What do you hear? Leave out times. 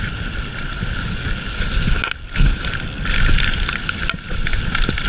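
A mountain bike ridden fast over a bumpy dirt trail: tyre noise and wind on the microphone, broken by frequent sharp knocks and rattles as the bike hits bumps and landings.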